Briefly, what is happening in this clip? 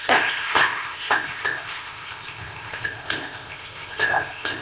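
Sliced onions frying in oil in a steel kadhai with a steady sizzle, stirred with a spatula that scrapes and clacks against the pan at irregular intervals.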